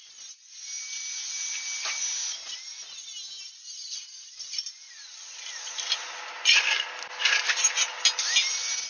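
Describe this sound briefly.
Angle grinder with a cutoff wheel cutting through a steel rear cab floor support, in repeated loud bursts with the motor running between cuts.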